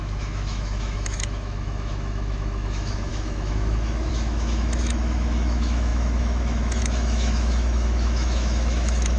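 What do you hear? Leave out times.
Locomotive engine of a small mountain train running as it climbs, its pitch shifting in steps and growing louder as it comes close, with a few sharp clicks.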